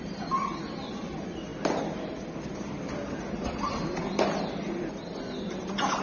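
Players moving on a kabaddi court's foam mats during a raid: three sharp slaps or stamps about one and a half, four and five and a half seconds in, with short squeaks, over the steady murmur of a hall.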